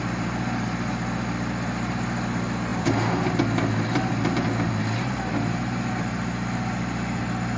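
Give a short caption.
Small wheel loader's engine running steadily as the machine drives and works its bucket, its note shifting a few times.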